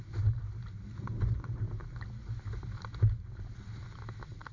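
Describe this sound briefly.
Wind buffeting the camera's microphone in a steady low rumble while windfoiling, with water rushing and splashing under the board.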